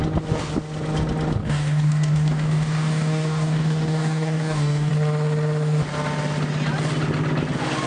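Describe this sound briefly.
Belt-driven threshing machine running with a steady, loud hum while sheaves of wheat are fed into it, with rustling and clatter of straw.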